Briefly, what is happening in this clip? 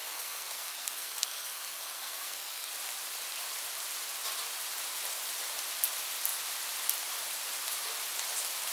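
Steady light rain.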